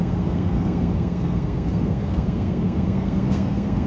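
Cabin noise inside an Airbus A319-112 on approach: the steady drone of its CFM56 turbofan engines and airflow, with a constant low hum, heard from a window seat beside the wing.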